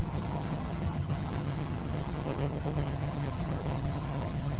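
Passenger train coach running on the track, heard from inside: a loud, steady rumble with constant irregular clatter and rattle.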